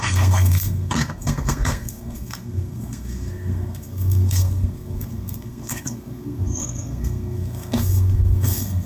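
Papercraft tools and cardstock being handled on a craft table: scattered light clicks and taps with soft rustling, and a few soft low bumps.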